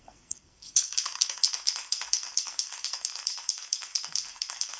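Aerosol spray paint can being shaken, its mixing ball rattling in a quick, even rhythm of several clicks a second, starting about a second in.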